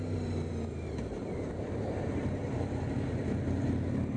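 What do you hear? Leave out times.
Motorcycle engine pulling away, its pitch rising again and again as it goes up through the gears.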